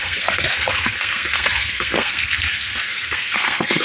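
Rice being washed by hand in steel bowls of water: irregular small splashes, swishes and light clinks of fingers and grains against the metal, over a steady hiss.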